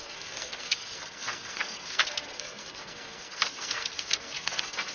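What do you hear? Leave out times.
A drawing tool scratching and rubbing across paper in quick, irregular strokes.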